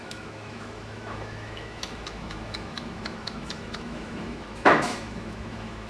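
Baby macaque chewing a piece of orange: quick, regular wet mouth clicks at about four a second, with one louder sharp noise about four and a half seconds in.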